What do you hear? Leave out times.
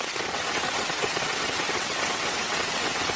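Heavy rain falling and pattering on a surface, a dense, steady patter of countless drops.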